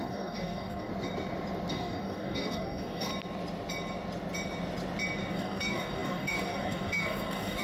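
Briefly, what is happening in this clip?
Norfolk Southern four-axle diesel locomotive running light past, its engine drone growing louder as it comes by and easing off as it moves away.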